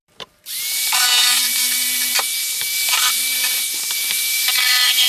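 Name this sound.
power tool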